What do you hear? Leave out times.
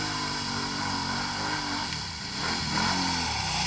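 ATV engine revving up and down again and again.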